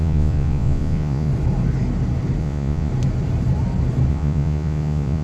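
Steady low rumble inside a moving car's cabin: engine drone and road noise while driving.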